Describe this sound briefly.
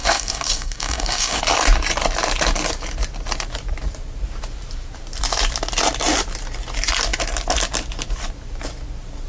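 Trading card pack wrappers being torn open and crinkled by hand, in a series of irregular tearing and crinkling bursts.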